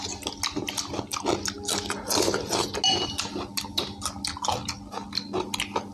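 Spoons clinking and scraping against ceramic bowls of haleem, with the chewing and mouth sounds of two people eating; many short, irregular clicks.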